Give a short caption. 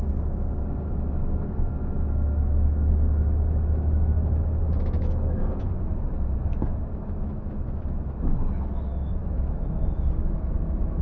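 Scania bus's diesel engine running under way with road noise, heard from the driver's cab as a steady low drone.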